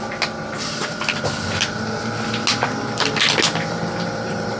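A thin shopping bag and plastic packaging being handled: rustling with a few sharp crinkles, the clearest ones past the middle. A steady faint machine hum runs underneath.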